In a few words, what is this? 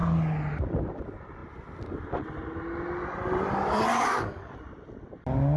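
car engine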